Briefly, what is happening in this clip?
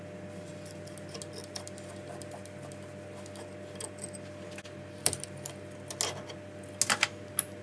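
Hex key turning the jaw cap screws and the steel jaw blocks of a Metz hand shrinker-stretcher being lifted out and refitted, as the shrinking jaws are swapped for the stretching jaws: scattered light metal clicks and clinks, a few sharper knocks, over a steady hum.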